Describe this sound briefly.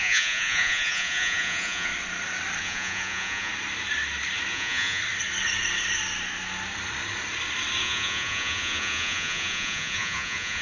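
Go-kart heard from onboard while lapping a track. The motor's pitch rises along the straights and falls into the corners.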